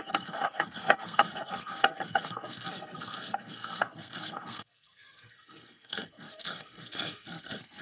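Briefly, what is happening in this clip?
Stone roller scraping and crushing dry-roasted whole spices on a flat grinding stone (sil-nora), grinding them to powder in quick rasping back-and-forth strokes.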